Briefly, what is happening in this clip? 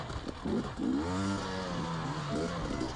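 KTM 250 EXC two-stroke enduro motorcycle engine, ridden hard over rough dirt.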